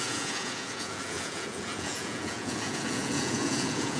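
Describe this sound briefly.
Freight train of tank cars rolling past: steel wheels running on the rails in a steady, loud rumble that swells and eases as the cars go by.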